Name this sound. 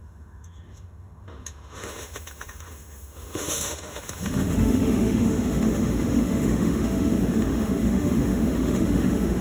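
blower fan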